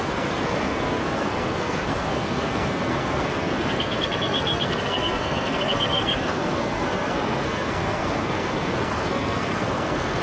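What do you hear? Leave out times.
Steady rush of fast river water running over shallow rocks.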